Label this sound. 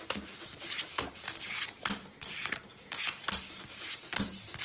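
trading cards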